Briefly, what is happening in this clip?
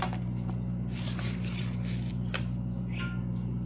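Steady low hum of room noise.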